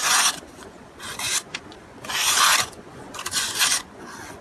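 A sharpened folding knife blade slicing through a printed paper sheet in about five short, scratchy cuts with pauses between them. This is a paper-cutting test of the edge's sharpness.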